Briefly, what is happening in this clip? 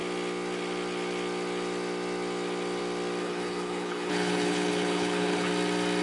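Automatic bean-to-cup espresso machine humming steadily while it dispenses coffee into a mug.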